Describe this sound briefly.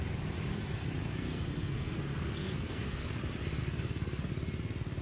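Dense traffic of motorbikes and cars passing close by on a rain-wet street: a steady wash of small engines and tyre hiss on wet asphalt.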